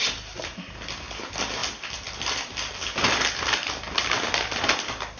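Plastic aloo bhujia snack packet crinkling and rustling as it is handled, in a dense run of irregular crackles.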